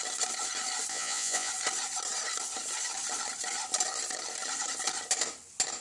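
Metal spoon clattering and scraping against an aluminium frying pan as mixed vegetables are tossed and stirred in it, with frying sizzle underneath. The clatter stops near the end.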